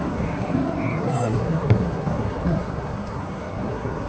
Nürtingen, Deutschland - rowing strokes
The local rowing club (RCN) is located on the other side of the river 'Neckar'.
Equipment: Sony PCM-D50